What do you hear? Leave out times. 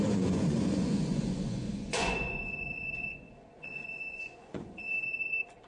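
Ship deck crane's motor winding down, its pitch falling as it slows.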